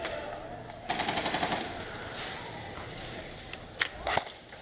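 Airsoft guns firing: a rapid full-auto burst about a second in lasting under a second, then a loud sharp snap near four seconds followed by a few scattered shots.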